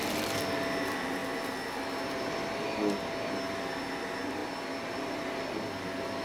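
Upright vacuum cleaner running steadily, a faint steady whine held through the motor and airflow noise as it is pushed across a rug.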